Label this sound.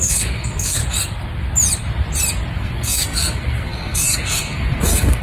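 songbird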